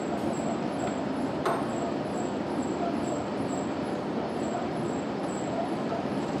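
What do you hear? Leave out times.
Laminar flow cabinet blower running with a loud, steady rush of air, with a few light clicks and knocks from tubes being handled on the work surface.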